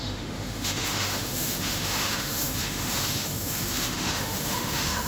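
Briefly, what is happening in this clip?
Crumbly, gritty moulded concrete being crushed by hand, with loose grains sifting through the fingers and pattering down in repeated dry, crackling strokes.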